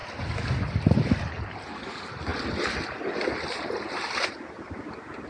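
Stream water running, with wind on the microphone and a few brief splashes as someone wades across.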